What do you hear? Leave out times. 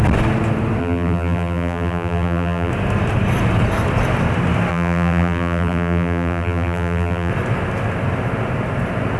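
Car engine and road noise from inside a moving car.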